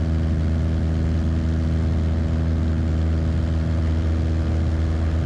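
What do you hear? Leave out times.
Cessna 172's piston engine and propeller running steadily in flight: a constant drone with no change in pitch.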